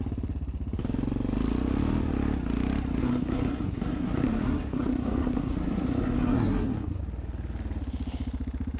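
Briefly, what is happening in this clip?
ATV engine running under way, its note rising and falling as the throttle is worked.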